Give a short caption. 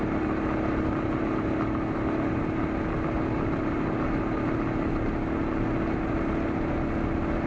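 Motorcycle engine running steadily while riding, under a constant rush of wind and road noise.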